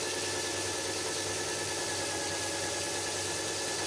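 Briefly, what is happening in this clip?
Electric drill driving a homemade belt-sharpening rig, its motor running at a steady speed with a constant whine over the hiss of the running abrasive belts.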